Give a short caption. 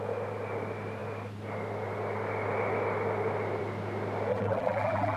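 Wind howling in slow, rising and falling gusts over a steady low electrical hum.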